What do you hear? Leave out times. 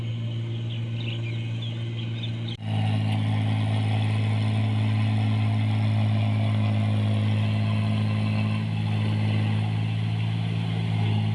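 Diesel engines of New Holland rice combine harvesters running steadily under load while harvesting, with a strong low hum.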